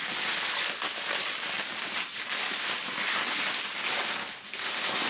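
Plastic bubble wrap crinkling and rustling in uneven strokes as it is handled and pulled away from a wrapped package.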